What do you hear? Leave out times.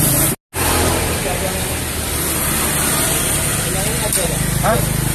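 Steady low background rumble with a few light clicks and faint voices.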